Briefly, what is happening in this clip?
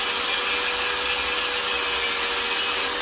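An electric power tool's motor runs steadily with a hissing, abrasive cutting or grinding noise.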